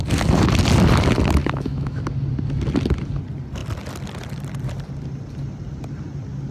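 Handling noise: a hand rubbing and bumping against the phone and its microphone as the hidden camera is set in place, loud rustling and scraping for about the first two seconds, then only a faint steady low hum.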